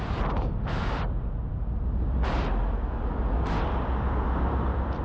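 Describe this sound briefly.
Road traffic on a busy city street: a steady low rumble as a truck and cars drive past.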